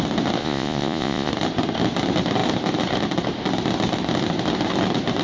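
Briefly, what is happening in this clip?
Aerial fireworks shells bursting in a dense, unbroken barrage. The bangs run together into a steady rumble.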